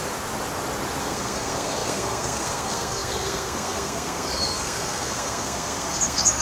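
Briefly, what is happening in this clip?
Steady hum of a honey bee swarm clustered on a branch. A small bird chirps now and then over it.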